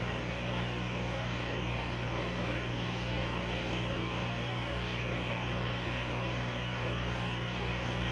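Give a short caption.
An engine idling steadily: a constant low hum that holds the same speed throughout.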